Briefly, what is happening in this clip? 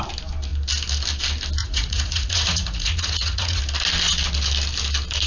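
Foil trading-card pack wrappers crinkling and tearing as packs are opened by hand, in irregular crackly bursts, with the cards handled in between.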